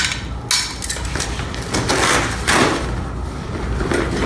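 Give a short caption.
Handling noise as a fabric carry bag is opened and a metal speaker stand is pulled out and moved: rustles and scattered knocks.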